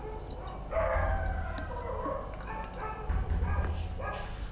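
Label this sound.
animal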